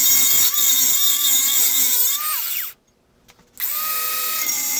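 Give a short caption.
Electric angle grinder with a cutoff wheel cutting through a sheet-steel electrical box lid. The motor whine wavers and dips as the wheel bites, over a harsh, hissing grind.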